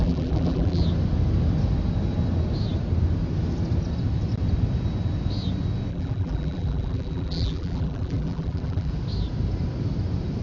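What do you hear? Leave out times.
Autorack freight cars rolling past: a steady low rumble of steel wheels on rail.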